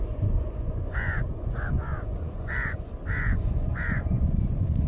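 A crow cawing: about six short, harsh caws in quick succession, starting about half a second in, over a low wind rumble on the microphone.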